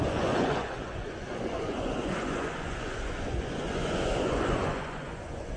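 Small waves washing onto a sandy shore, the surf swelling and easing as each one breaks, with wind buffeting the microphone.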